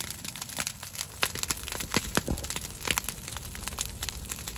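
Dry, dead cattails burning, crackling with irregular sharp pops a few times a second.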